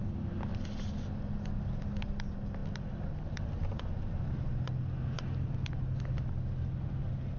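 A steady low engine hum that drops in pitch about halfway through, with scattered sharp clicks.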